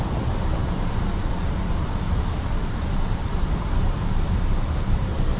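Steady low rumble of road traffic, with cars and a pickup truck idling while stopped.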